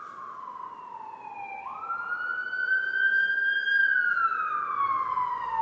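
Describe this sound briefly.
Emergency vehicle siren wailing.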